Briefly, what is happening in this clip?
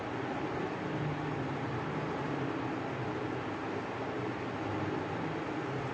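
Steady background noise with a low hum underneath, with no distinct events.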